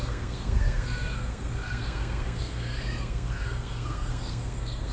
貢寮老街, New Taipei City - Small town